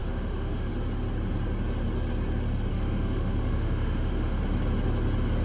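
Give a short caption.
Truck engine idling, heard from inside the cab under the dashboard as a steady low hum.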